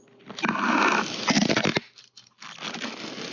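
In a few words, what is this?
zip line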